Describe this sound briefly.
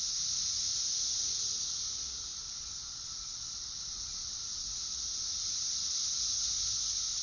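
Dense chorus of Brood X periodical cicadas.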